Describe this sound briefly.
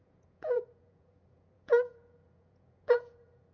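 A man imitating a hospital heart monitor's beep with his mouth.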